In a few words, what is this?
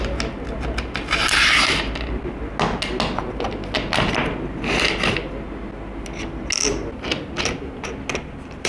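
metal hardware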